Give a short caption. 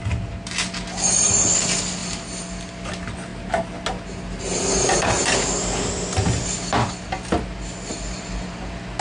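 A screwdriver working screws out of the sheet-metal case of a one-transistor regenerative radio. There are irregular metallic clicks, scrapes and clinks as the screws turn and the metal panels are handled, over a low steady hum.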